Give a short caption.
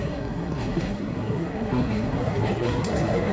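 Watarase Keikoku Railway diesel railcar running along the line, heard from inside the carriage: a steady rumble with the wheels clicking over rail joints at uneven intervals.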